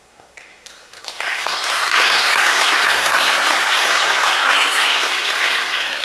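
Audience applauding: the clapping starts about a second in after a moment of near silence, swells, then tapers off near the end.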